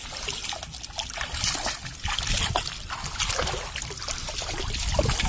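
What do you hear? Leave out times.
Water draining and dripping from a bamboo box fish trap as it is lifted out of shallow floodwater.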